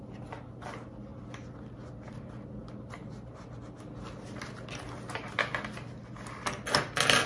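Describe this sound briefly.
Hands handling a metal bag connector and tape on a bag panel.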